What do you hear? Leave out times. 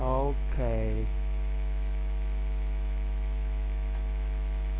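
Steady electrical mains hum with a stack of overtones.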